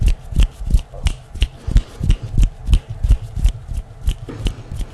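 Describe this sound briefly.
Hand sounds close to a microphone: quick, crisp clicks and rustles of fingers and palms.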